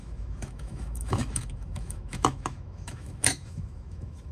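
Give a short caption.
Small diecast metal and plastic parts of a Jaguar XK8 scale model clicking, tapping and rattling as a screwdriver pries and scrapes at the body, doors and interior. The taps come at irregular intervals over a faint steady low hum.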